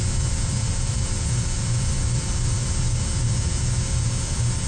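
Steady low electrical hum with a faint hiss, slightly wavering in level, with no distinct clicks or strokes.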